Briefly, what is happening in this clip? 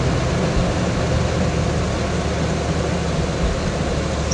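Chevrolet 6.0-litre Vortec V8 starts up and settles into a steady idle, run for a minute after a fresh oil fill before the oil level is rechecked.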